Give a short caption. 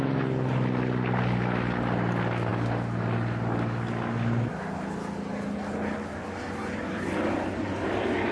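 Goodyear FG-1D Corsair's Pratt & Whitney R-2800 18-cylinder radial engine running hard in aerobatic flight.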